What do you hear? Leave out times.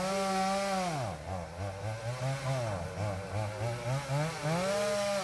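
Two-stroke chainsaw cutting into a jackfruit tree, its engine revving up to a high held pitch and dropping back several times.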